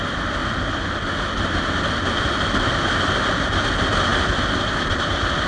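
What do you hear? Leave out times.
Triumph Rocket 3 Touring motorcycle cruising along: steady engine and road rumble with wind rushing over the handlebar-mounted microphone.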